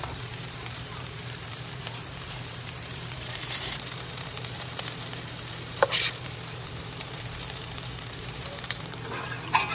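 Corn tortillas frying in oil on a hot flat-top griddle, a steady sizzle. A single sharp clink about six seconds in, and a metal spatula scraping the griddle steel near the end.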